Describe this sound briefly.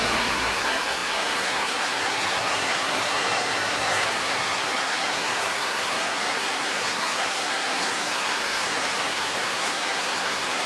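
Heavy rain falling steadily: a dense, even hiss with scattered faint ticks of drops.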